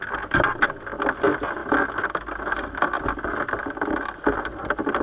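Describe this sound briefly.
Muffled rushing of river water heard through a submerged GoPro's waterproof housing.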